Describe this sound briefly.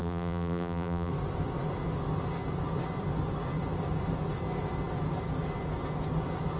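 Steady low machine hum with a faint hiss, unchanging throughout, like a fan or other equipment running on the workbench.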